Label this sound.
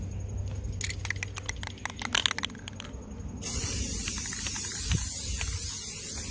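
spray paint can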